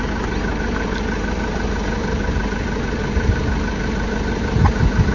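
Camper van engine idling steadily, with a faint regular ticking above the hum. A few soft knocks come about four and a half seconds in.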